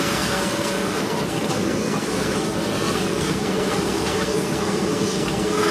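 Car engine running steadily under load with a constant rattle and jolting of the body as the vehicle drives over a rutted dirt track, heard from inside the cabin.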